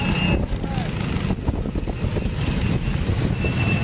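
Wind buffeting the microphone over the running of small go-kart engines, with a thin steady high whine near the start and again near the end.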